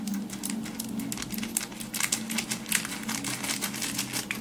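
Thin plastic bag crinkling and rustling in the hands as it is cut open with scissors: a steady scatter of small, faint crackles.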